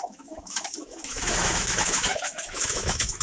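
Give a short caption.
Domestic pigeons cooing on and off in a small wooden loft, with bursts of rustling noise and a few light knocks.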